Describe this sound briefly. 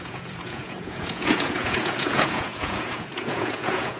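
Footsteps of someone walking back up the stairs, with the rustle of a handheld phone being carried: a run of irregular soft thuds.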